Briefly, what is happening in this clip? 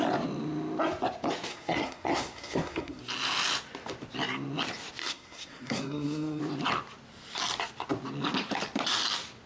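Doberman puppy growling in repeated short bouts while play-fighting, with scuffling clicks in between.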